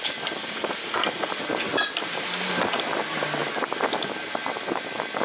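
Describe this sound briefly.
Irregular light clicks and metallic taps of a fuel filter canister being handled and fitted to a diesel fuel feed pump head.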